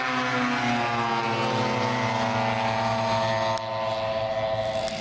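Valach VM R5-420 five-cylinder radial engine of a half-scale model aircraft running at a steady speed, easing down slightly in the first second. About four seconds in the sound drops suddenly in level and loses its upper hiss, with the engine still running.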